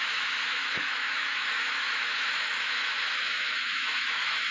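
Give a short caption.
JCB crawler excavator working close by, heard as a loud, steady hiss of engine and hydraulics with little low rumble.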